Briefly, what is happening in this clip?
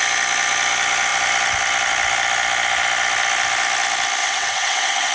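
Slime portable tyre inflator running with a loud, steady buzz as it pumps up a slowly leaking tyre.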